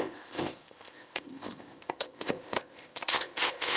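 Metal hand tools clinking and clanking in a car's engine bay as sockets and a wrench are fitted to an engine mount bolt: a string of sharp, irregular clicks, some with a brief metallic ring.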